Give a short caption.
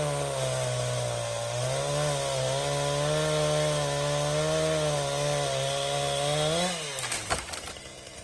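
Gas chainsaw cutting into a felled birch trunk.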